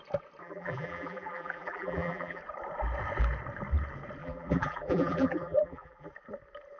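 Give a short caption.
Water heard from underwater during a snorkel dive: muffled rushing and bubbling.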